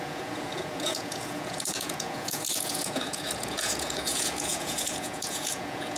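Scattered light clicks and rustles of a small metal tool and tape being handled on a workbench, thickest in the middle of the stretch.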